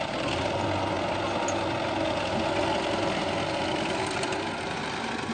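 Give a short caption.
Diesel engine of a tractor-mounted front loader running steadily with a knocking clatter while the bucket lifts and dumps soil.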